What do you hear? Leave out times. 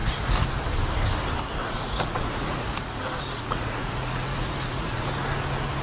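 Woodland ambience.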